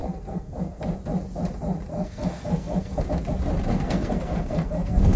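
Van engine being turned over by the starter motor, cranking for several seconds with about three even pulses a second, then catching and running near the end.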